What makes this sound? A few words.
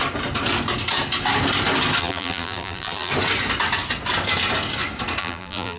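wind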